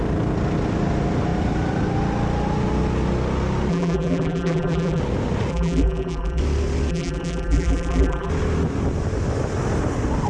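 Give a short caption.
Onboard sound of a Sodi RT8 rental go-kart's engine running at racing speed, its pitch rising and falling gently as the kart accelerates and slows through the corners.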